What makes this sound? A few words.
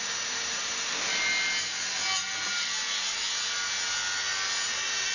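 circular saw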